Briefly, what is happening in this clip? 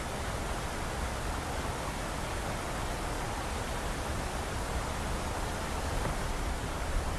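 Steady loud wind noise on an outdoor nest-camera microphone: an even hiss with low, unsteady buffeting underneath.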